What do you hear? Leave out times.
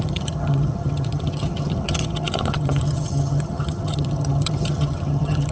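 House finch pecking and husking seeds in a plastic window feeder: scattered sharp clicks and taps over a steady low hum.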